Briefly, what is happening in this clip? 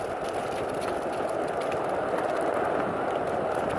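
Skateboard wheels rolling fast downhill on a paved path: a steady rough rumble with many small clicks over bumps and debris.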